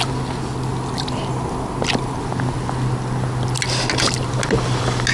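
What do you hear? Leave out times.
Water splashing as a small bream is drawn into a landing net at the water's surface: scattered light splashes.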